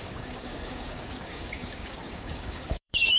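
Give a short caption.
Several songbirds chirping and singing, many short high calls overlapping.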